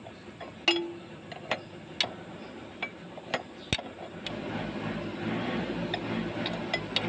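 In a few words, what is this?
hand tools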